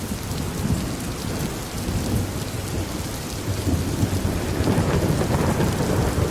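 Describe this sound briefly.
Thunderstorm: rain falling steadily as an even hiss, with thunder rumbling low several times.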